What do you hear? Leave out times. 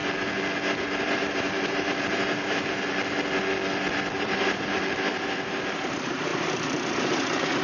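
Small boat's motor running steadily underway.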